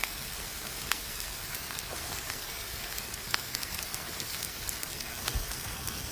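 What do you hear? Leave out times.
Béchamel and melted cheese over ham hocks sizzling and bubbling in a hot clay dish beside embers: a steady hiss full of small crackling pops.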